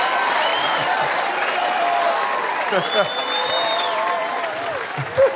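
Theatre audience laughing and applauding, with two long high whistles and scattered whoops; the applause eases off near the end.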